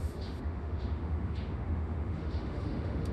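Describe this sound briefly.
Outdoor garden ambience: small birds chirping over a steady low rumble.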